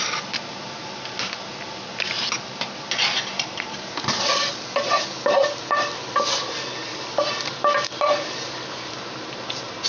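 A metal ladle stirring gumbo in a large stainless steel stockpot, with scraping and splashing, and several sharp ringing clinks of ladle against pot in the second half.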